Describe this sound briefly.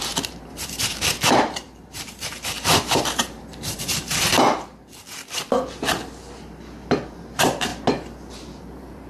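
Kitchen knife slicing through a head of cabbage on a wooden cutting board.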